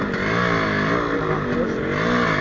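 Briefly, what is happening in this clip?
Yamaha RXZ's two-stroke single-cylinder engine, revved up and falling back several times in quick succession.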